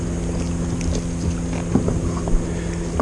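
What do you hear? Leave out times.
Cast net being pulled back in by its hand line.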